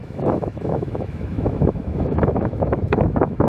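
Wind buffeting the phone's microphone: an uneven low rumble with many short, irregular gusts.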